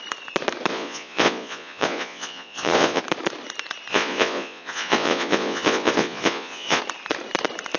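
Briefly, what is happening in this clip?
Aerial fireworks display: a rapid, continuous run of sharp bangs and crackles from bursting shells.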